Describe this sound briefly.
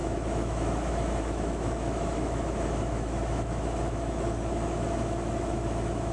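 Cessna 172 Skyhawk's piston engine and propeller droning steadily, heard inside the cockpit.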